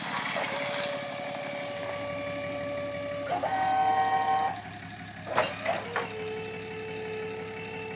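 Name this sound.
truck engine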